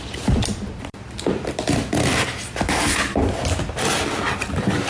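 Pink cardboard mailer box being opened by hand: irregular scrapes, taps and rustling as the lid and flaps are worked open.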